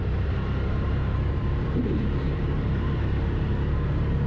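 Quad bike (ATV) engine running steadily while riding, an even low hum that holds its pitch.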